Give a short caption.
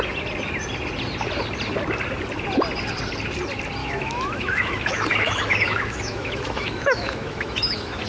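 Birds calling and chirping, many short calls and sweeping notes overlapping, over a low steady hum.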